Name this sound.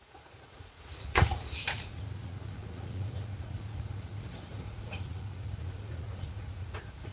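cricket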